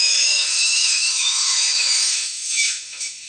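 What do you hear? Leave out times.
A few sharp knocks.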